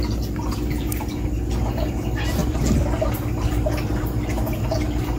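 Aquarium water trickling and dripping over a steady low hum, with small ticks and one soft knock about two and a half seconds in.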